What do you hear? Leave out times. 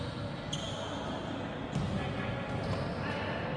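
A basketball bouncing and being dribbled on an indoor court floor during a game, in short irregular thuds, in a large sports hall. Players' voices and shouts are mixed in.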